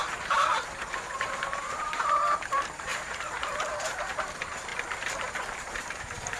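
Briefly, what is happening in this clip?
Many caged hens clucking and calling in irregular bursts.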